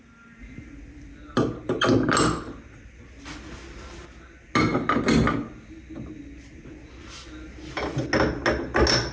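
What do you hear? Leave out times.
Metal gas burner caps and burner parts being set back onto a glass-top gas hob, clinking and knocking against the burner heads and the glass.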